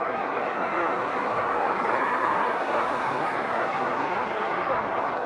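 Jet airliner's engines at takeoff, heard as a steady rushing noise with no distinct tones and an even level.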